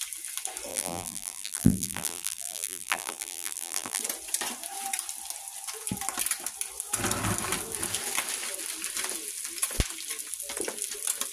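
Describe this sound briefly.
Fried eggs sizzling in bacon grease in a cast iron pan, a steady crackle throughout.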